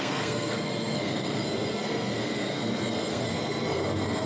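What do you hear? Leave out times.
Six-axis industrial robot arm moving, its joint servo drives whining up and down in pitch as the arm speeds up and slows down, with a few sharp clicks.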